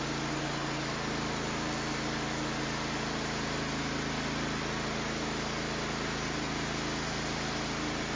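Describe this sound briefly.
Wood-Mizer LT15 band sawmill running steadily under load, its band blade sawing through a wide pine log as the head is pushed along by hand.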